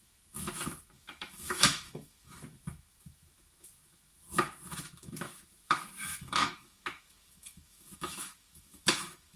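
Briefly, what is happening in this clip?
Chef's knife slicing lemons and a lime on a wooden cutting board.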